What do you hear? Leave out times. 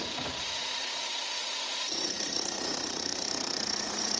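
Hand-held electric demolition hammer (concrete breaker) running continuously as it breaks up concrete.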